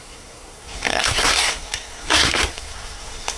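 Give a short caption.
Dumplings deep-frying in a pot of hot oil.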